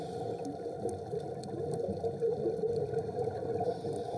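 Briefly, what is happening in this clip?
Scuba regulator breathing heard underwater: a hiss on each inhale.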